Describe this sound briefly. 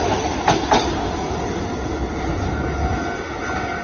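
A Kotoden Kotohira Line electric train running past over a level crossing, its wheels clacking over the rail joints.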